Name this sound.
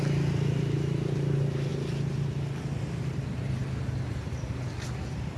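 vehicle engine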